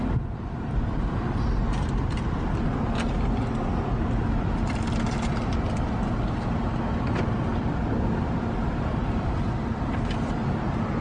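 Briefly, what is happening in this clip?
A car's engine and road noise heard from inside the cabin while driving: a steady low rumble with a steady hum.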